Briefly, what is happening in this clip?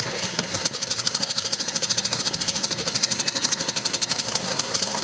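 Veteran motorcycle engines from around 1910 running, each a rapid, even firing beat.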